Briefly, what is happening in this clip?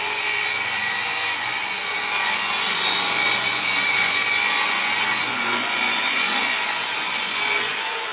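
Handheld circular saw ripping a long straight cut through a sheet of 3/8 in. marine plywood, with a steady whine of blade and motor.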